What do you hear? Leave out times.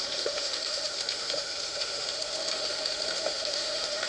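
Underwater ambience picked up through the camera underwater.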